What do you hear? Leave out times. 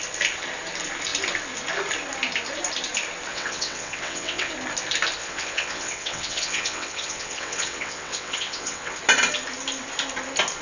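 Masala-coated fish pieces deep-frying in hot oil in an aluminium kadai: a steady sizzle with crackles. Several louder scrapes or knocks, which the pots-and-pans tag and the perforated ladle seen in the pan point to as the ladle against the kadai, stand out.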